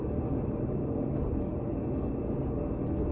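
Pilatus Railway rack (cogwheel) railcar running downhill, heard from inside the cab: a steady low rumble of the running gear, with a faint high steady whine on top.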